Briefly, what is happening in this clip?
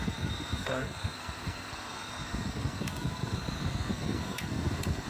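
A 3 hp (2.2 kW) modified electric motor running steadily at about 2,800 rpm.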